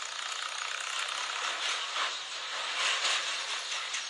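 Steady rushing hiss of wind blowing across a phone's microphone, swelling a little now and then.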